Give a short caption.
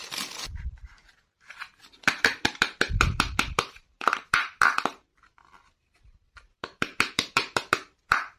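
Clear cellophane bag crinkling and crackling as it is handled around plastic toy pieces.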